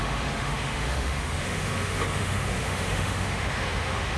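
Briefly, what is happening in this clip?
Steady engine and road noise of a moving car heard from inside its cabin, a continuous low drone.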